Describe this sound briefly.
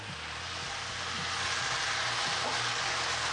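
Chicken slices and vegetables sizzling and being stir-fried in a hot wok.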